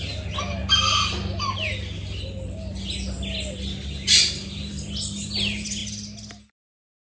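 Wild birds singing: several birds chirping and calling at once, with quick high chirps and short sliding calls overlapping, over a low steady hum. The sound cuts off suddenly shortly before the end.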